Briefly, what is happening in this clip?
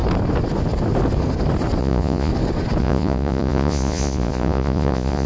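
Wind buffeting the microphone at an open window of a moving express train, over the train's steady running rumble.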